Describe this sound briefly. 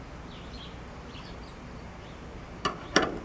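Ratchet wrench clicking rapidly as it turns a screw at the mirror arm's mounting bracket on the door frame.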